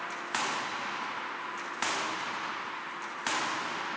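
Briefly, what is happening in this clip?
Closed-die forging press repeatedly striking a red-hot workpiece in its dies.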